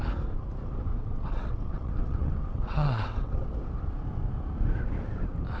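Motorcycle engine running at low speed on a rough rocky track, with wind buffeting the microphone and a few short rushes of noise.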